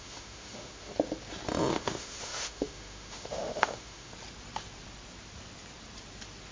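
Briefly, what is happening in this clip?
Silicone spatula scooping beaten egg whites into batter in a glass bowl: soft scrapes and wet plops, with a few sharp clicks of the spatula against the bowl.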